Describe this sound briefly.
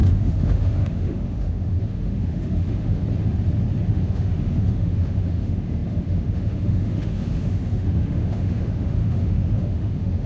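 Car cabin noise while driving on a wet road: a steady low rumble of engine and tyres.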